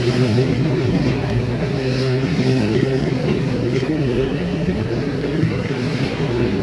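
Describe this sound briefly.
Motorcycle engines running steadily at low speed, a continuous low drone.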